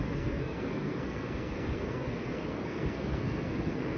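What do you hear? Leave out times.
Ocean surf breaking and washing up a sandy beach in a steady, unbroken wash, with a low rumble of wind on the microphone.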